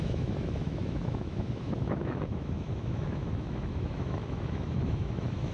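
Sea surf washing and breaking over shoreline rocks, with heavy wind rumble on the microphone. A brief hissier surge of foaming water comes about two seconds in.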